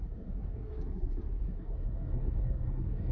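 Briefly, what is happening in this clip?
Steady low rumble of a car driving in city traffic, road and engine noise together.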